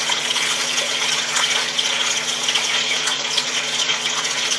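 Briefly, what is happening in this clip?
A red fox chewing and picking meat from a metal tray: scattered small clicks and crunches over a steady hiss and low hum.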